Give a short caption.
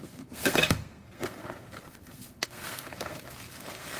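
Hands kneading and pulling stringy blue slime in a bowl, giving irregular sticky crackling and tearing.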